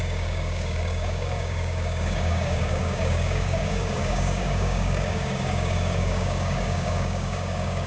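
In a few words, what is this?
diesel engine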